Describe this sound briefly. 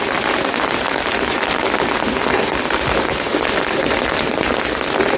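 Heavy pouring rain, a steady wash with dense close drop hits, the rain drumming on the umbrella held over the microphone and on a wooden deck.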